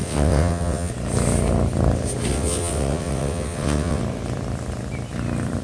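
Kitten purring close up: a steady low rumble, with a few light clicks and rubs as the kitten presses against the phone and blanket.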